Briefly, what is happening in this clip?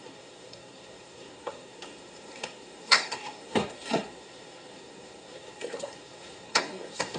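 A ladle knocking and clinking against a cooking pot and a canning funnel set in glass mason jars while hot salsa is ladled into the jars, with wet sloshing of the sauce. The knocks come irregularly.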